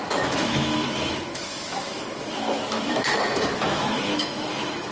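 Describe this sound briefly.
Crockery and cutlery clinking and clattering as a robot arm lifts plates, bowls and cutlery off trays and sets them into dishwasher racks, with short low motor hums between the handlings.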